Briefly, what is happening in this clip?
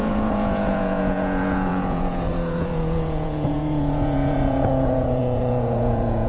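Sport motorcycle's engine heard from the rider's seat, pulling under throttle.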